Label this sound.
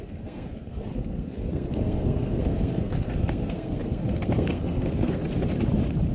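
wind noise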